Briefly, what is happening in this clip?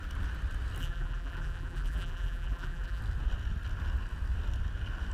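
Inline skate wheels rolling over a paved path, a steady rumble and whir with wind on the microphone.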